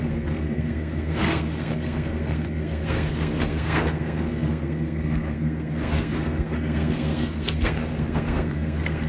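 A steady low hum with a few faint clicks and rustles scattered through it.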